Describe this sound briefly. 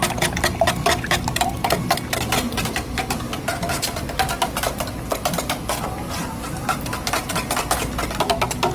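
Raw eggs being beaten fast in a stainless steel pan: a quick, steady clatter of the utensil striking the pan's metal sides and bottom, with the wet slap of the beaten egg.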